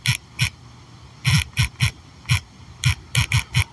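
Typing on a phone's touchscreen keyboard: about a dozen quick, irregular taps, one for each key pressed, with a short pause about a second in.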